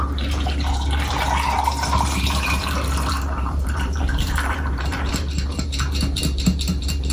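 Margarita poured from a metal cocktail shaker through its strainer top into a glass packed with ice: a steady stream of liquid splashing over the ice, breaking up about halfway into trickles, drips and small clinks as the shaker empties.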